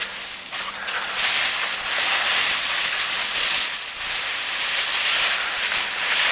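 Dry fallen leaves rustling as a Labrador retriever noses and burrows through a deep pile of them, louder in two spells in the first half and near the end.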